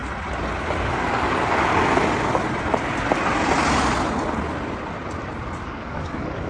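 Street traffic: a passing car's noise swells to a peak about three and a half seconds in and then fades, over a steady low traffic rumble.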